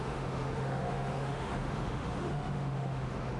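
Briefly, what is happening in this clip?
Mercedes-AMG GT R Roadster's twin-turbo V8 holding a steady high-speed drone on full throttle at around 230 km/h, heard from the open cockpit with a broad rush of wind and tyre noise over it.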